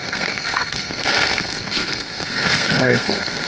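Dry leaf litter and twigs rustling and crackling as a snake is set down in the undergrowth, with a couple of sharp snaps about half a second in. A steady high insect drone continues behind.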